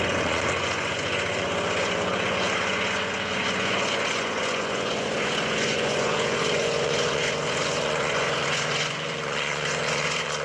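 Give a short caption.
Douglas A-1E Skyraider's Wright R-3350 18-cylinder radial engine at takeoff power, with propeller noise.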